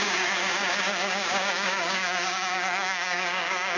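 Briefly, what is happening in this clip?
Racing longtail boat's engine running flat out at high revs as the hydroplaning boat passes, steady but with its pitch wavering slightly, over the hiss of spray off the hull.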